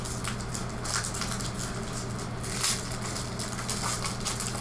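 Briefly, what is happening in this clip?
Foil trading-card pack being torn open and crinkled by hand: scattered crackles and rustles, over a steady low hum.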